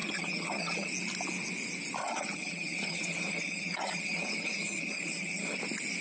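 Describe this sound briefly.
Steady night chorus of field insects in a wet rice paddy: a continuous trill with a fainter, higher one above it. A few short, sharp clicks and knocks are scattered through it.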